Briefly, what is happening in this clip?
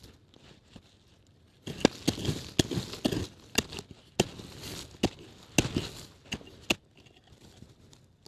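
Rustling, crunching and tearing sounds in irregular bursts.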